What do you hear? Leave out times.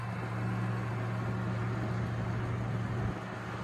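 Oliver 1750 tractor engine running steadily at road speed, heard from the seat, with a constant low hum.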